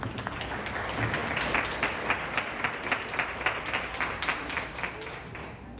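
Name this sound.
applause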